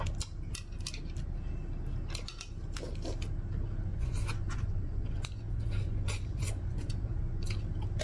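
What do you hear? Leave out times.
Crisp fried shell of a deep-fried giant freshwater prawn cracking and snapping as it is peeled apart by hand, close to the microphone: a long irregular run of sharp clicks and crunches.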